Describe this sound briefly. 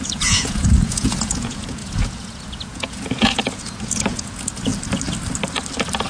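Small birds feeding at a feeder: an irregular patter of pecking and hopping taps.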